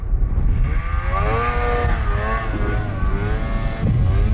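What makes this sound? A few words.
snowmobile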